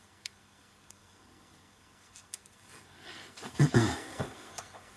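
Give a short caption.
Hands handling an opened smartphone, making scattered light clicks and taps.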